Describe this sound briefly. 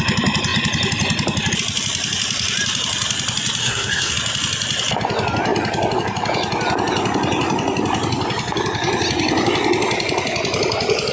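Single-cylinder diesel engine of an irrigation water pump set running steadily, with a rapid, even thumping beat.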